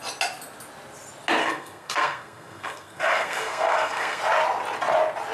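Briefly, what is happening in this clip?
A spoon stirring thick mutton keema gravy in an aluminium pressure cooker: two sharp clinks against the pot.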